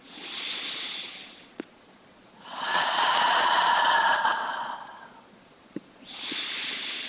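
Slow, deep breaths of a woman doing a breathing-focused Pilates exercise: three audible breaths, the middle one the longest and loudest.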